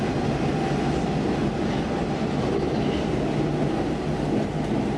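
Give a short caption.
Stockholm Metro C14 subway car running at speed through a tunnel, heard from inside the car: a steady, even rumble of wheels on rails with a low drone.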